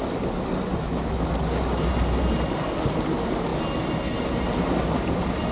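Steady wind noise on the microphone and water rushing past a fishing boat under way at sea.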